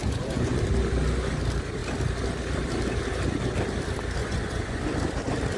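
Motorbike riding over a rough, stony dirt road: a steady engine rumble mixed with the irregular rattle and knocking of the bike over loose stones.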